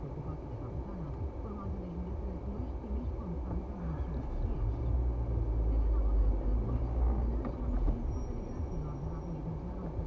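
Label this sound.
car interior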